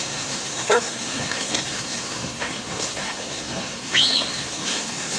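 A few short, pitched animal calls over a steady high hiss. The loudest is a single note about three and a half seconds in that rises and then falls.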